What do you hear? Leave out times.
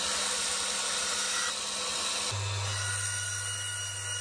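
Homemade wooden band saw running and its blade cutting through plywood, a steady machine noise with a low motor hum.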